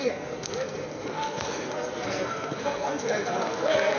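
Scattered shouts from coaches and spectators in a large hall, with two sharp slaps, the louder one about one and a half seconds in.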